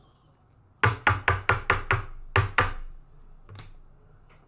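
Quick sharp taps of something rapped on a hard tabletop: about nine in two seconds, then one more a moment later.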